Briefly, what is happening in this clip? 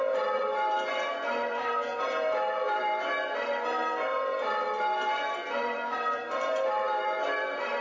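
A ring of six church bells being rung full-circle by hand in steady, even succession, one bell after another. The tenor weighs 7-3-5 cwt in A-flat, the back five were cast in 1815 by William Dobson and the treble in 1870 by John Warner & Sons.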